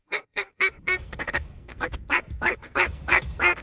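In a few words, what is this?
duck call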